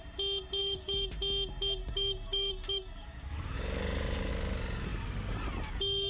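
Motorcycle horn honking at a car that will not move off at a green light: a blast, then a rapid string of short beeps, about three a second. From about halfway, the motorcycle engine revs up and back down as the bike pulls out around the car, and a long horn blast comes near the end.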